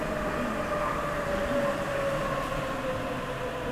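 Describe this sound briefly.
Sapporo subway Toho Line 9000 series rubber-tyred train heard from inside the car: a steady running rumble with its inverter and traction-motor whine falling steadily in pitch as the train slows for the next station.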